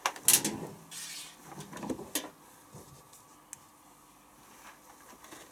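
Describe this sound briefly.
Clothes being pushed by hand into the drum of a Candy C1040 front-loading washing machine: irregular rustling and swishing of fabric with a few light knocks.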